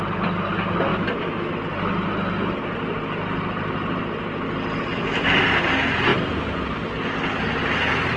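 Truck engine running steadily, with two short stretches of hiss a little past the middle.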